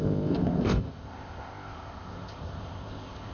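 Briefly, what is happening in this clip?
Minivan sliding side door shut: a click.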